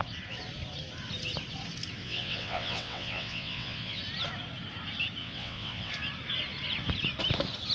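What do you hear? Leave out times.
Many birds chirping and calling, with patches of low rumbling now and then.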